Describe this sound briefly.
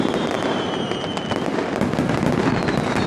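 Fireworks display: dense, rapid bangs and crackling of aerial shells bursting.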